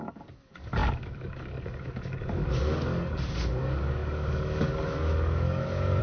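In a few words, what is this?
outboard motor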